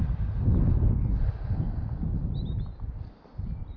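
Wind buffeting the microphone in irregular gusts, a loud low rumble that eases off near the end.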